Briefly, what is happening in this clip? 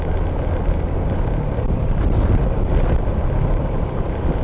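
Steady heavy wind rumble on the microphone of a camera mounted on a moving vehicle, mixed with road and traffic noise.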